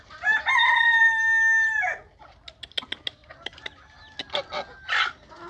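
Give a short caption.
A flock of chickens clucking continuously, many calls overlapping.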